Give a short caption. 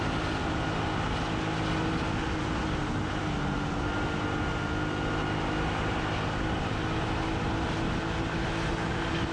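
Motor vehicle engine running steadily.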